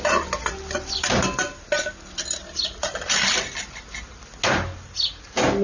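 Spoon clinking and scraping against stainless-steel bowls and the tins of a spice box: a string of sharp metallic knocks, some louder ones toward the end.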